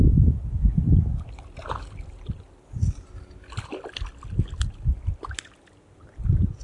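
Wind buffeting the microphone in gusts, strongest at the start and again near the end. In between come light splashes and sloshing of water at the shore as a hooked trout is played in.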